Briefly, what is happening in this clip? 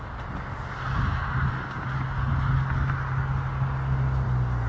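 Jet engines of a twin-engine airliner at takeoff thrust: a low, steady rumble during the roll that swells into a loud roar as the aircraft climbs overhead, with several tones sliding down in pitch as it passes.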